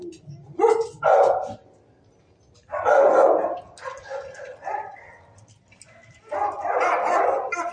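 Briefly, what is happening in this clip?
Shelter dogs barking in bouts.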